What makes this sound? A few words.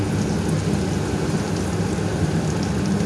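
frying food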